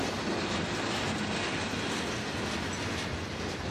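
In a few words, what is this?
freight train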